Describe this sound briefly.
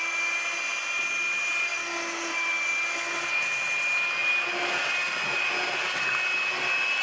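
Handheld electric mixer with twin wire beaters running in thin batter.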